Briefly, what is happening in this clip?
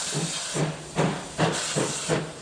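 GWR pannier tank steam locomotive starting away.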